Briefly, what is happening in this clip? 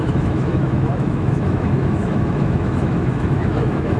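Cabin noise of a Boeing 747-400 airliner taxiing just after landing: a steady low rumble of engines and rolling wheels, heard from inside the cabin, with faint voices over it.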